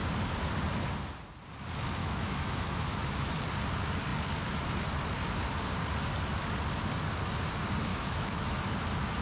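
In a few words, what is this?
farm machinery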